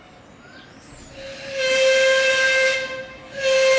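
Steam engine's whistle blown twice: a long blast of about a second and a half, then a shorter one near the end. Each blast is one steady note with a breathy hiss of steam.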